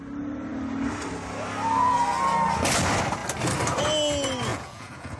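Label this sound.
pickup truck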